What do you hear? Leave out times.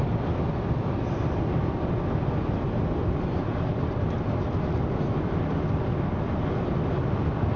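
Steady road and engine noise inside a car's cabin while driving at speed on a motorway: an even, deep rumble with no breaks.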